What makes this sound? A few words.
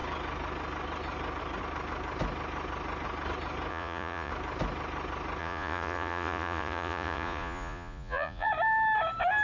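tractor engine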